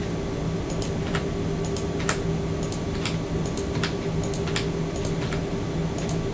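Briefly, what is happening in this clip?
Computer mouse and keyboard clicks, scattered and irregular, with a few sharper ones, over a steady low electrical hum.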